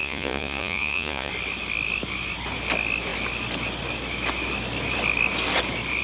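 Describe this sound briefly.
A chorus of frogs calling steadily, a high pulsing trill repeating over and over without pause, over a low steady hum.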